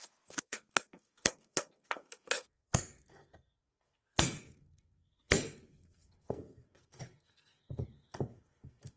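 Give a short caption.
Hammer blows on a steel angle-iron wedge driven between an old tractor tyre's bead and its rusty rim to break the bead loose.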